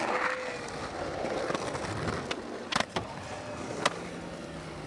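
Skateboard wheels rolling over pavement, with sharp board clacks: two close together about three seconds in and another a second later.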